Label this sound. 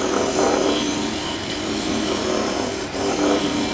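disc sander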